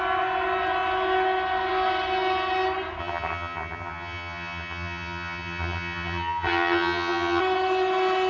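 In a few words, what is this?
train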